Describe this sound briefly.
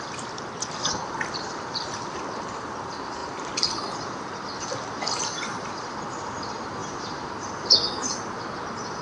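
Small birds chirping in short, scattered calls over a steady background hum of outdoor noise.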